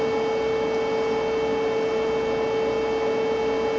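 Steady electrical hum: one clear unchanging tone with fainter overtones above it, and no handling clicks standing out.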